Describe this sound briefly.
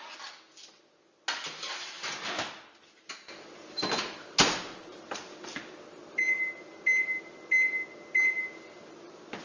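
Metal baking sheets clattering onto oven racks and the oven door knocking shut.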